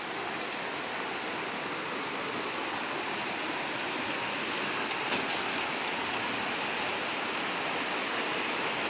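Steady rush of a shallow mountain stream running over rocks, with a few faint taps about five and a half seconds in.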